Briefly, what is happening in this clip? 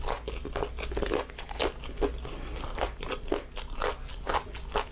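Close-miked eating of sauce-glazed ribs: biting and chewing meat off the bone, with many quick clicks and small crunches.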